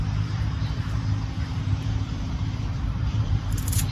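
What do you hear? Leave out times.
Open-air ambience: a steady low rumble.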